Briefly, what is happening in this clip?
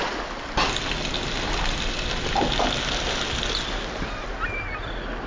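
Sea waves washing and wind rushing over the microphone, a steady noisy rush of water and wind.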